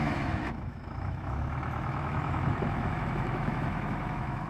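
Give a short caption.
Off-road truck engine running steadily under load while the bogged truck is winched out of a stream.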